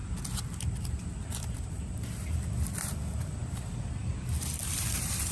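Dry reed and grass litter crackling and rustling as it is handled, with scattered sharp crackles and a louder, denser rustle near the end, over a low steady rumble.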